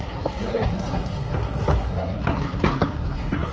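Voices talking in the background, with a few sharp knocks on a hard floor about three quarters of the way through.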